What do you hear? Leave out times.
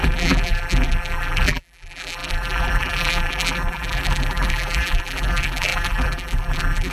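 Kayak paddling on a creek: creek water rushing and splashing around the hull and paddle blades.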